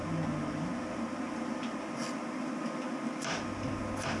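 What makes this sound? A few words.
kitchen knocks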